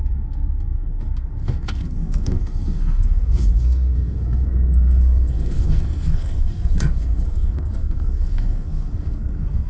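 Inside a slowly moving vehicle's cab: a steady low engine and road rumble that swells a little midway, with scattered light clicks and rattles from the cab.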